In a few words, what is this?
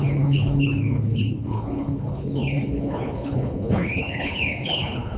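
songbird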